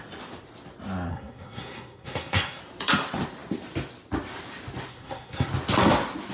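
Scissors cutting packing tape on a small cardboard box, then the box being lifted and turned in the hands: a run of clicks, taps and cardboard rustles, with the loudest sharp knock about five and a half seconds in.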